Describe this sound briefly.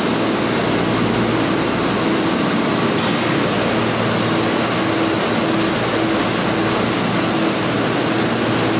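Steady factory machinery noise: a constant rush with a low motor hum, unchanged throughout.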